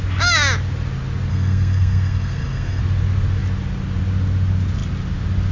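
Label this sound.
crow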